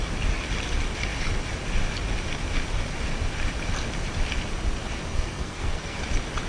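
Low, uneven rumble of wind and body movement on a chest-mounted camera microphone, with faint scattered ticks as a spinning reel is cranked.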